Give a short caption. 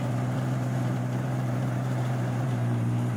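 New Holland rice combine harvester running steadily at work in a paddy field: a loud, even engine drone with a low hum that holds the same pitch throughout.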